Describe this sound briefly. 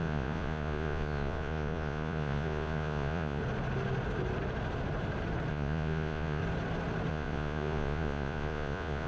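Motorcycle riding along at a steady pace: engine and road noise holding level without change.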